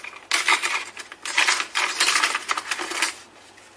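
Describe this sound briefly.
Irregular bursts of rapid clicking and clattering of small hard objects.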